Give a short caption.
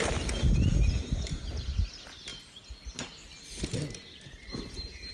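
Pivot Firebird 29 mountain bike rolling past close by.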